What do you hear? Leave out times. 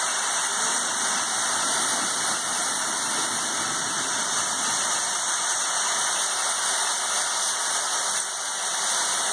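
Air casters lifting and floating a large boat on compressed air, giving a steady loud hiss of escaping air that runs on without a break.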